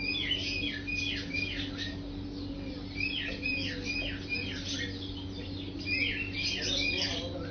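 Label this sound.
bird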